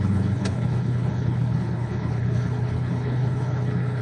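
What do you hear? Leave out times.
Alfa Romeo 4C's 1750 turbocharged four-cylinder idling, a steady low hum heard from inside the cabin.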